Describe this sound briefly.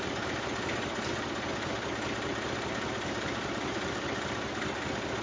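Massey Ferguson 35 diesel tractor's engine idling steadily.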